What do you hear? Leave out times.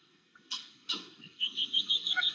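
Red-legged partridges calling.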